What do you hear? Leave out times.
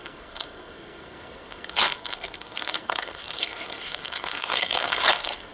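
Foil booster pack wrapper of Pokémon trading cards being handled and torn open by hand.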